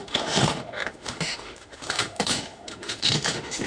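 Metal parts and hand tools clattering while a display monitor's steel chassis is taken apart by hand: a string of irregular clanks and clicks.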